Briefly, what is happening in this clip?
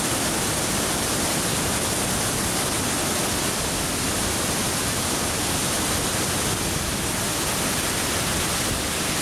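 Water pouring over a dam spillway and cascading down rocky falls: a steady, full rushing noise with no let-up.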